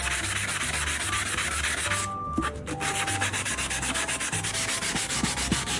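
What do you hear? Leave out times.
Hand sanding of a small metal bracket.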